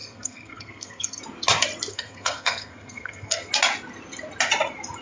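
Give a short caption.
Egg-battered pieces of jenang frying in shallow oil in a wok: irregular popping and crackling of spattering oil over a faint sizzle.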